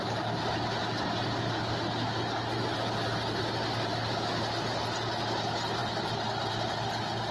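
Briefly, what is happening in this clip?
Compact rice combine harvester running steadily while cutting rice, its engine and threshing machinery making a continuous mechanical drone over a constant low hum.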